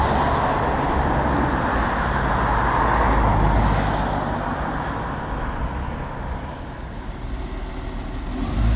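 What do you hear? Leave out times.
A Class 323 electric multiple unit running along the platform, a rushing rail and traction noise that swells and fades.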